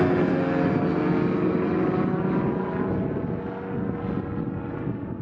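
A Quad City Challenger XL ultralight's engine and propeller running as the plane passes overhead. The pitch drops slightly as it goes by, and the sound fades steadily as it flies away.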